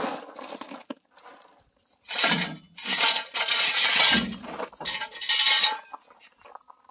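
Steel jack stands being handled on gravel, clanking and clinking metal on metal with scraping, loudest in the middle of the stretch.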